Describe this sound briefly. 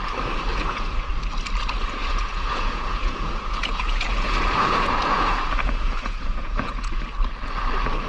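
Water sloshing and splashing against a steady low rumble.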